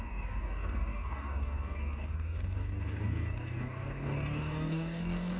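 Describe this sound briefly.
Kawasaki Ninja 400 parallel-twin engine heard onboard.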